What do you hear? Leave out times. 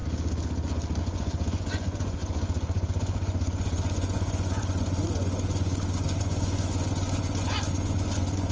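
A pack of motorcycles running together at steady speed, their engines making a continuous low drone, with people's voices over it.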